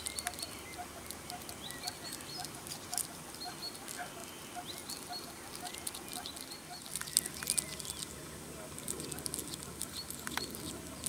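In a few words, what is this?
hedgehog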